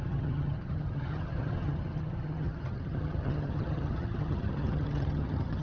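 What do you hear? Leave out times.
Harley-Davidson touring motorcycle's V-twin engine running steadily under way while climbing a grade, with continuous wind and road noise on the bike-mounted microphone.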